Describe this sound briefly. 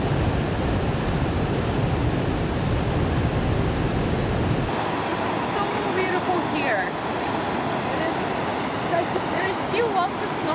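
Steady rush of white water from a mountain waterfall, full and deep.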